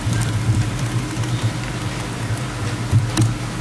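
Light keystrokes on a laptop keyboard with a clearer key tap near the end, over a steady low hum.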